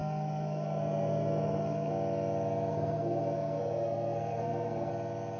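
Ciat-Lonbarde Rollz-5 avdog oscillators, run through gong filters and two Cocoquantus delays in series, making a steady buzzing drone of several held tones. Some of the tones change about half a second in.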